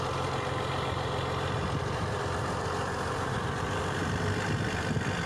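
Fishing boat engine running steadily, a low drone under the rush of wind and breaking waves.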